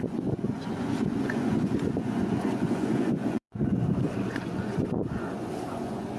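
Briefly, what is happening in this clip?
Wet squelching and irregular clicking as marinated chicken feet on bamboo skewers are handled in a bowl with a gloved hand, over a steady rushing noise like wind on the microphone.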